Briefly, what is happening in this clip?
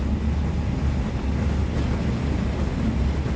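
Steady low rumble of a V2N double-deck passenger coach in motion, heard from inside the car, with no clatter or single knocks standing out.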